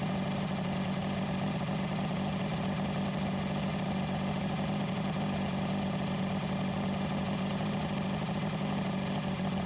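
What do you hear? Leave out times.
1976 Mercury inline-six two-stroke outboard, cowling off, idling steadily.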